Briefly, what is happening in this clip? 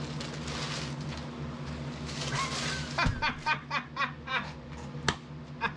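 Plastic mailer bag and tissue paper rustling and crinkling as a package is unwrapped by hand.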